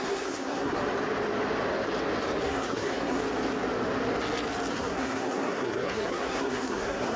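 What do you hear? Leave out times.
NASCAR stock cars' V8 engines running at race speed around the track.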